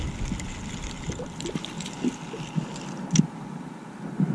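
Light knocks and clicks from fishing tackle being handled in a small boat, with one sharp click about three and a half seconds in.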